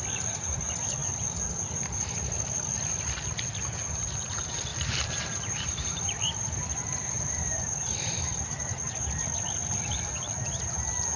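Insects in a rice field making a steady high-pitched trill, under a low rumble, with one faint click about four and a half seconds in.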